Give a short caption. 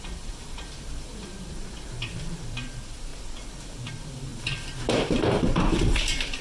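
A cat moving about in a hard plastic paddling pool: paws scrabbling and knocking and bumping on the plastic in two bouts.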